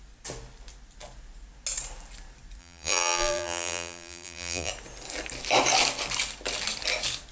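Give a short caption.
Knife and fork scraping and clinking on a plate while cutting a cooked chicken drumstick.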